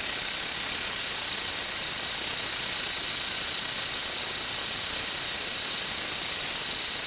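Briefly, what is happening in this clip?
HOMEJOY electric hand mixer running steadily on low, its beaters whipping heavy cream in a stainless steel bowl, with a faint high motor whine.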